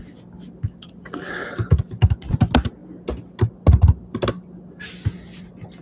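Typing on a computer keyboard: a run of separate, irregularly spaced key clicks.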